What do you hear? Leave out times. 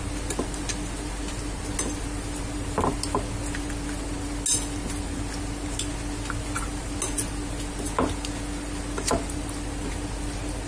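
Metal spoon clinking and scraping against a bowl as pieces of fish are turned in a thick marinade: about fifteen sharp clinks at irregular moments over a faint steady hum.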